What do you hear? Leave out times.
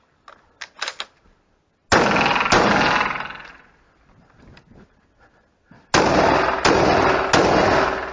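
Beretta shotgun fired rapidly.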